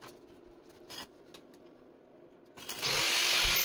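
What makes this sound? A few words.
power tool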